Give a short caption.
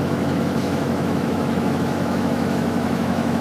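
Steady mechanical hum of a boat's onboard machinery, several low tones held constant over a faint hiss, with a few faint brief rustles.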